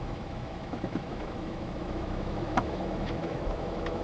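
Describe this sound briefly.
Car engine and road noise heard from inside the cabin while driving, steady and low, with a few sharp knocks.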